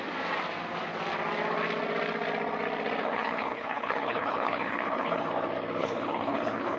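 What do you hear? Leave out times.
Douglas Skyraider's big piston radial engine droning steadily as the propeller plane flies past overhead.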